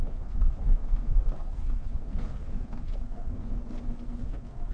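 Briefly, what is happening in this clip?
Wind buffeting the microphone in a gusty low rumble.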